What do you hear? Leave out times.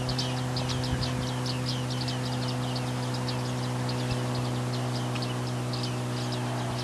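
A flock of bearded reedlings calling among the reeds: a constant stream of short, high, metallic ping calls from many birds at once. A steady low hum runs underneath.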